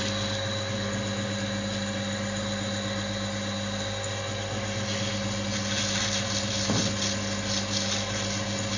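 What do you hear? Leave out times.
Electric motor of a bench-top oil friction-test machine switched on and running steadily with a hum, spinning its test shaft.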